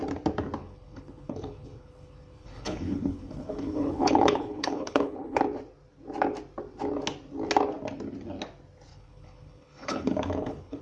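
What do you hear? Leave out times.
Homemade cardboard pinball machine in play. A small ball rolls and rumbles across the cardboard playfield, among frequent sharp clacks and knocks from the flippers and from the ball striking the cardboard walls.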